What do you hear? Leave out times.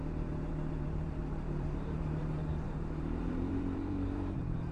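Sport quad's engine running steadily under the rider at town cruising speed, heard from on board.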